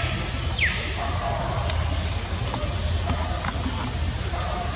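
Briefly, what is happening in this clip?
Steady high-pitched insect chorus, with a few short falling chirps now and then over a low rumble.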